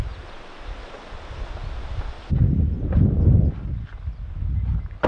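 Wind buffeting the camera microphone: an uneven low rumble with a hiss over it in the first half and stronger gusts in the second half, and a single sharp click just before the end.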